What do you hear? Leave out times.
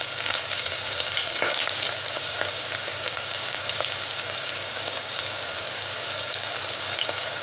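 Hot oil sizzling steadily, as in deep frying, with scattered sharp crackles and pops; it starts abruptly.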